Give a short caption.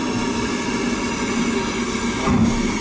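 BR Standard Class 4 4-6-0 steam locomotive 75069 starting away: a steady hiss of steam.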